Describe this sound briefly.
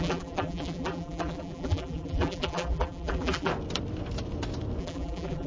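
Raindrops striking the windshield and body of a moving car, heard from inside the cabin as many sharp ticks over steady road and engine noise.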